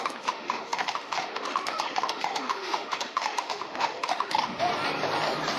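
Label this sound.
horse hooves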